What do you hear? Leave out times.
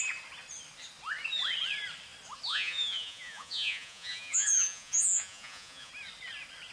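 Several small birds chirping and calling.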